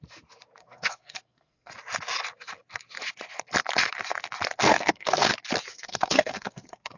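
Foil wrapper of a 2010 Bowman Draft Picks & Prospects baseball card pack crinkling and tearing as it is opened by hand: a run of rustles and rips, loudest in the middle.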